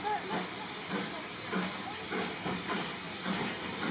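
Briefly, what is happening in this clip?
Steam locomotive chuffing as the train pulls away.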